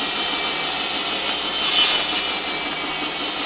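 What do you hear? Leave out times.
Miele front-loading washing machine spinning a load of towels and a bath mat, its motor whine falling slowly in pitch and the noise easing off as the drum slows: an intermediate spin before the final one.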